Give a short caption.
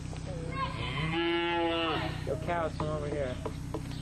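A young cow bawls.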